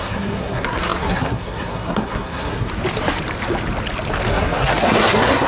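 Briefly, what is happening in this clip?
Small waves lapping and splashing against jetty rocks, with wind on the microphone.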